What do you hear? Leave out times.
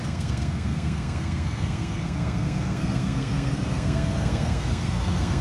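A stream of small motorcycles, with a few cars, passing close by in an unbroken line of traffic, their engines running together steadily.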